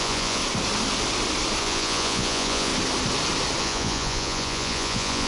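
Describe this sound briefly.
Rows of vertical fountain jets shooting up and splashing back down: a steady rush of falling water.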